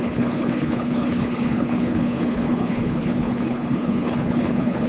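Money booth's air blower running steadily: a loud, even rush of air with a steady hum, blowing loose paper bills around inside the clear booth.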